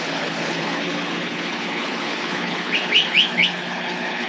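A Polaris utility vehicle's engine running steadily as it drives away. About three seconds in, a bird gives four quick rising chirps.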